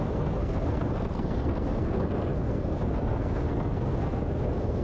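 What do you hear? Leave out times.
Wind buffeting the microphone on a boat under way, with the boat's motor running underneath.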